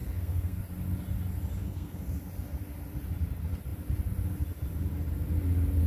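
Steady low hum inside a van's cabin, with a few faint even tones over it and no other events.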